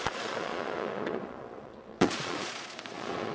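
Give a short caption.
Consumer aerial fireworks shells fired in sequence from a fused mortar rack, bursting overhead: a string of about six sharp bangs.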